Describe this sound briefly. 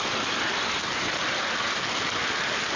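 O-gauge three-rail model passenger train running on tubular track close by: a steady rolling noise of wheels on rails.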